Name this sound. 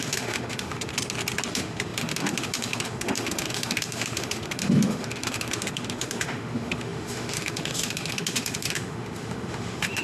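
computer keyboard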